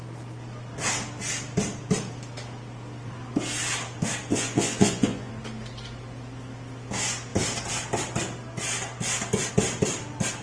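Worn-down chip brush wet with denatured alcohol scrubbing across UART sanded pastel paper: three groups of short, scratchy strokes with pauses between them, over a steady low hum.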